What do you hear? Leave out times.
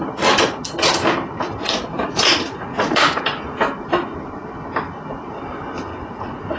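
Hand tools clicking and clanking against metal while fasteners are worked on inside a Jeep TJ's front wheel well, in irregular short knocks.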